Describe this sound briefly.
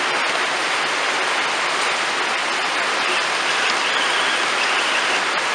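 Steady rain falling outside the porch, an even hiss with no breaks.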